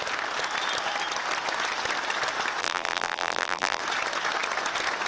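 A large crowd in an auditorium applauding steadily, with one pair of hands clapping close by.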